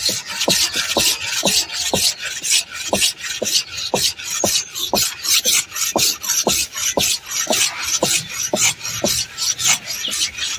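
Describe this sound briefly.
Steel aruval (billhook) blade being stroked back and forth on a wooden sharpening board.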